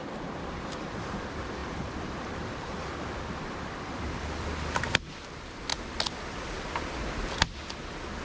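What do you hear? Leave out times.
Footsteps rustling and crunching through wet leaf litter and brush, with scattered sharp cracks of twigs.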